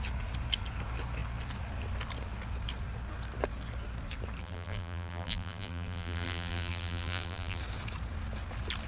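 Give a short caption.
Close-up chewing and mouth sounds of a person eating sausage: irregular wet clicks and smacks.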